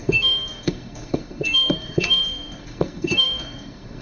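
Samsung RF268ABRS refrigerator control panel beeping as its freezer temperature button is pressed several times, each press a soft click and a short high beep as the setting steps.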